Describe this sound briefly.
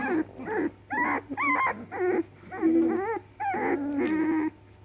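Weimaraner puppies whimpering and moaning in a string of short, pitched cries.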